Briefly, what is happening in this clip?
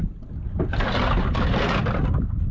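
Men's voices talking and calling out on a small fishing boat, with wind rumbling on the microphone.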